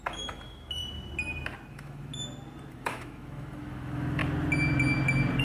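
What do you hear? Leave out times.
Scattered short, high beeping tones, several sounding at once, with a few sharp clicks.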